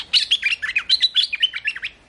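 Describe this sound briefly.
Stripe-throated bulbul singing close by: a couple of single calls.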